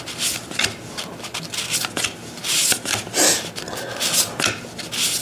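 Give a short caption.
A stack of 2012 Topps Gypsy Queen baseball cards being flipped through by hand: soft sliding rustles as card slides over card, with a few sharp flicks spread through.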